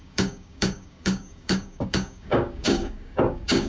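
Steady hammer blows, a little over two a second, on the stainless steel collar that clamps the steering and autopilot arm to a sailboat's rudder stock. The blows grow louder about halfway through. The collar is gripping the shaft extremely tight, and only whacking it works to free it.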